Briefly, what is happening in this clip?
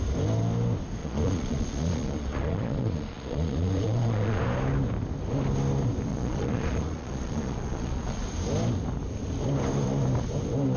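Sea-Doo Spark Trixx personal watercraft engine running, its pitch rising and falling with the throttle as the craft rides over choppy waves. Rushing water and wind run underneath.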